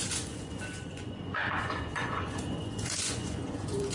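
Crisp fried papdi wafers snapping and crackling as they are broken by hand into a glass bowl. The crackles come in a few short bursts, about a second and a half apart.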